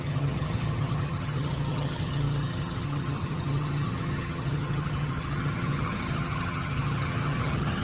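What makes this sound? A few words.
ATV engine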